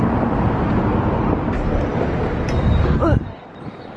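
Loud, steady outdoor street noise with a low traffic rumble. A brief voice sounds just after three seconds in, then the sound drops abruptly to a quieter indoor background.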